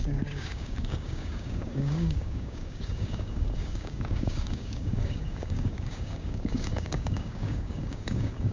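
Wind buffeting the microphone outdoors, a steady low rumble with scattered sharp clicks and snaps, and one short shout about one and a half seconds in.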